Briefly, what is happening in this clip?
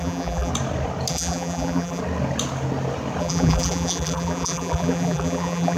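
Adjustable wrenches clinking against a brass union fitting on an AC refrigerant line as it is tightened: scattered sharp metal clicks and a few duller handling knocks, over a steady low hum.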